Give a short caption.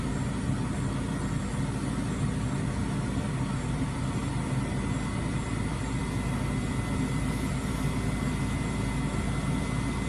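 Boom truck's engine running steadily, driving the hydraulic crane as it lifts a bundle of drywall.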